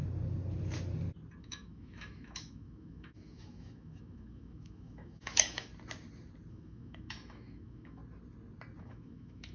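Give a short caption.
Light clicks and taps of threaded-headset parts and a quill adapter being handled and fitted onto a bicycle fork's steerer tube.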